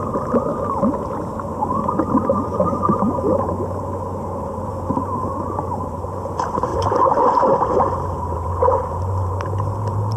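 Underwater bubbling and gurgling as air escapes from a clear plastic container held over a swimmer's head, heard muffled through the water. It grows louder for a second or so about seven seconds in.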